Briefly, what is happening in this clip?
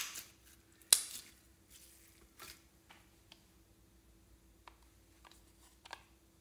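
Scattered sharp clicks and taps of hard plastic on glass: a small plastic container being handled, opened and tapped over a glass bowl as its contents are tipped in.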